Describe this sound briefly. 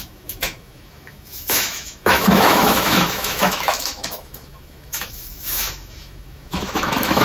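Paper packaging and shredded cardboard filler rustling and crinkling in several short bursts as things are pulled out of a box.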